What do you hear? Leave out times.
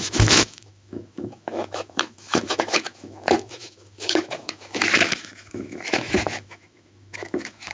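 Cardboard card backing and clear plastic blister of Hot Wheels toy-car packaging being torn and crinkled by hand.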